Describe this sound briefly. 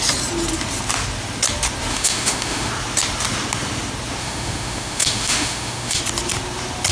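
Scissors snipping a fringe into a folded paper strip.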